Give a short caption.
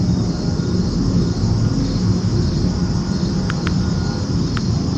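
Steady chorus of crickets and other insects in a high, even band, over a steady low rumble.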